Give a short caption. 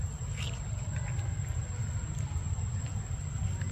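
Steady low rumble, like wind buffeting the microphone, with a few faint short clicks and smacks as a macaque bites and chews ripe mango.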